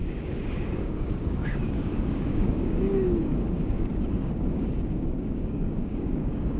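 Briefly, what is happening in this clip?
Steady wind rushing over the camera's microphone during a tandem paraglider flight, a dense low rumble of airflow.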